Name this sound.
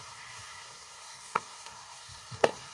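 frying food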